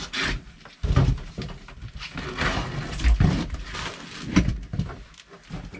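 Stored clutter being shifted and piled up by hand: rustling and scraping with a string of knocks and bumps.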